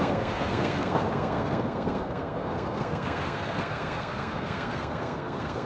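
Steady, faint wind rush and road noise from a vehicle travelling along a paved road.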